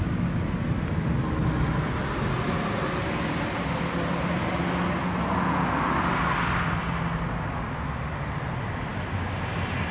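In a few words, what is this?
road traffic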